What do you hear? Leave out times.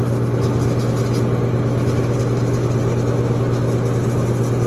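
Steady low hum of a small electric motor running.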